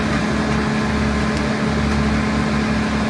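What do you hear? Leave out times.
Large whole-tree wood chipper and excavator running together while spruce trees are fed into the chipper: a steady, loud engine drone with a constant hum and an uneven low rumble.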